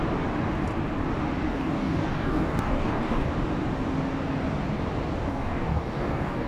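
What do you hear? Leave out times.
Airbus A220-300's Pratt & Whitney PW1500G geared turbofan engines running at low taxi thrust: a steady drone with a held low hum.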